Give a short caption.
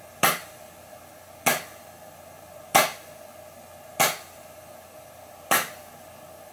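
Recorded hand claps played back over Bluetooth through a Bluesound Pulse Flex 2i wireless speaker in a latency test.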